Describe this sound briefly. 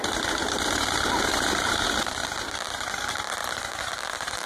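Fireworks display: fanning cakes and aerial shells going off in a rapid, irregular string of sharp pops and bangs.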